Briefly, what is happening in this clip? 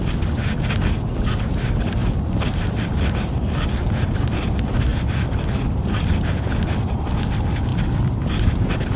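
Wind buffeting the microphone of a body-worn action camera, a steady low rumble, with irregular rubbing and scuffing from walking.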